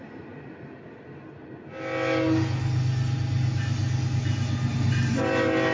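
Diesel locomotive horn of a Kansas City Southern GE ES44AC blowing a multi-note chord over the low hum of the engine, starting about one and a half seconds in, easing off, then swelling again past the halfway point. Before the horn, only faint steady background noise.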